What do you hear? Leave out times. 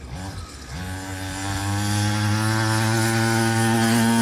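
Small two-stroke engine of a 49cc mini dirt bike running and revving up and down while it is ridden, its pitch rising and falling.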